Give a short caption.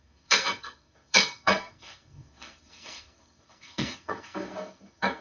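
A metal spatula clinking and scraping against a wok-style pan as a beef and vegetable stir fry is stirred and scooped.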